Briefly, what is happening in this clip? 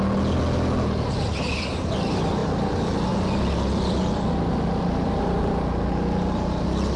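Go-kart running at racing pace, heard onboard, its motor note rising and falling through the corners.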